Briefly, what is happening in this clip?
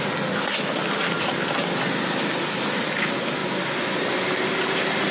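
Baby long-tailed macaque giving short, high squeals that rise and fall.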